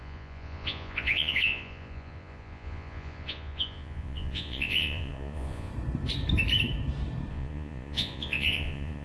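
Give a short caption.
White-eared bulbul singing.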